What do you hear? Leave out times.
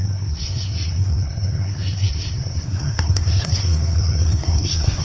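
Night insects chirping.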